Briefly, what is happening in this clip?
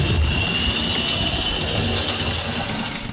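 Märklin H0 model steam locomotive (3084, class 50 with cabin tender) running on the track.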